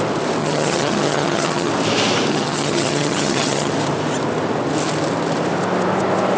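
Steady hiss-like background noise with no distinct event.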